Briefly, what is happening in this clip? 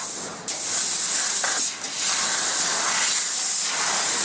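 Fiber laser cutting machine cutting 1 mm stainless steel.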